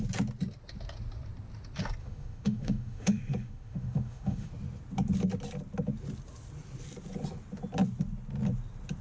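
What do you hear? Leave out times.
Close handling noise of hands working rigid PVC pool pipe fittings and a stiff hose connection.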